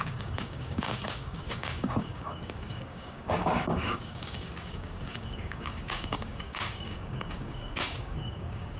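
Irregular sharp clicks and knocks of hard objects being handled, about a dozen, with a cluster and the loudest knock about three and a half seconds in.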